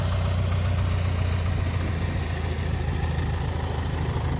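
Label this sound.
propeller airplane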